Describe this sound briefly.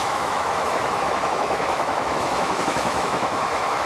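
Express train hauled by a WAP-4 electric locomotive passing at high speed.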